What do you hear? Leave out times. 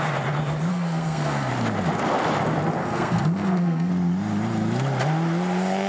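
Subaru Impreza rally car's turbocharged flat-four engine at full throttle on a gravel stage, its revs climbing and dropping again and again through gear changes and lifts.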